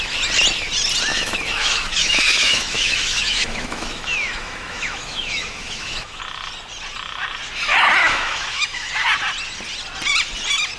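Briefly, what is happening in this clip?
A flock of parrots and macaws calling together, a dense chorus of overlapping chattering calls.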